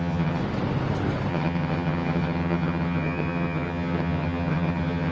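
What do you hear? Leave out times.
MCH-101 (AgustaWestland AW101) three-engine helicopter making a rolling takeoff, its engines and rotor running steadily as it runs along the runway and lifts off.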